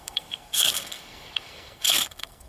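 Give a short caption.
A ferro rod being scraped again and again to throw sparks onto a dry grass tinder bundle.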